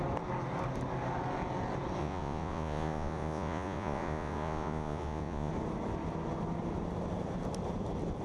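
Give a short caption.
Engines of a pack of Bonestock stock cars heard from an onboard camera, several engine notes running together and rising and falling in pitch as the throttles open and close.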